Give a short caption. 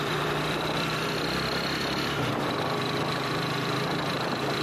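Small engine of the vehicle carrying the camera, running steadily as it drives along a street, with a steady high whine above the engine note.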